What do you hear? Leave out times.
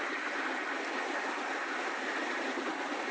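Steady road and wind noise of a car driving at freeway speed, heard from inside the car.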